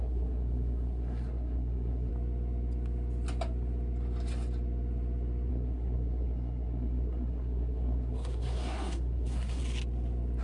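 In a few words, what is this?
welding arc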